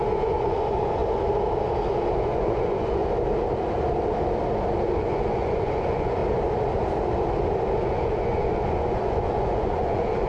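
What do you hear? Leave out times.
Singapore MRT train running underground, heard from inside the car: a steady, loud rumble and hum of wheels and motors that does not let up.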